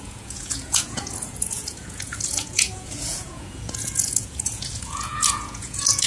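Sequin slime being squeezed and kneaded by hand in a glass dish: faint, irregular sticky pops and clicks.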